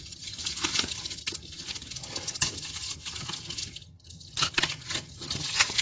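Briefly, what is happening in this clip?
Plastic bubble wrap crinkling and crackling in quick, irregular crackles as fingers pick at and pull it open, with tape being torn from it.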